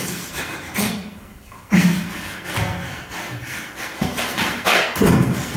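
Wooden frame knocking and scraping against a concrete wall and floor: several sudden knocks with rubbing between them, the loudest about five seconds in, echoing in a bare concrete room.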